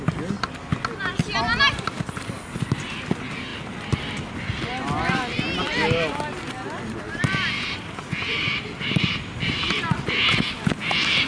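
Voices shouting and calling out across an outdoor soccer match, high-pitched and scattered, busiest in the second half. Many short thumps and knocks are mixed in.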